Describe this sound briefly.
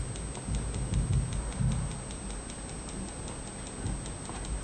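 Unipolar stepper motor stepping.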